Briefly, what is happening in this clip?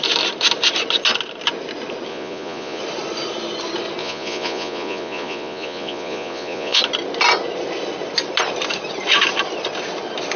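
Metal cookware and utensils handled at the stove.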